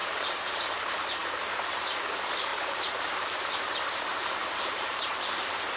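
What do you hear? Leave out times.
Small stream running over branches and debris: a steady rush of water with frequent short, high plinks of water drops.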